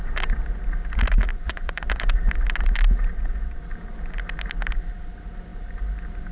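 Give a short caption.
Specialized Big Hit downhill mountain bike ridden down a bumpy dirt forest trail, heard from a camera on the bike.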